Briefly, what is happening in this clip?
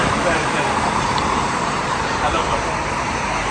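Road traffic on a city street: a steady rush of passing cars, with faint voices in the background.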